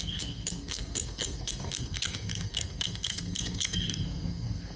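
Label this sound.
hand clicking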